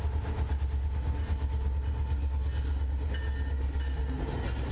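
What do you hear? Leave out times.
Lead GE Evolution Series diesel locomotives of a freight train passing close.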